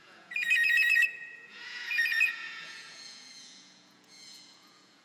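African grey parrot mimicking a ringing telephone: two loud, rapidly trilling rings, the second trailing away.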